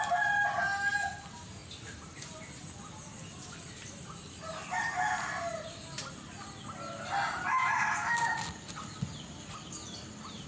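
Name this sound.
rooster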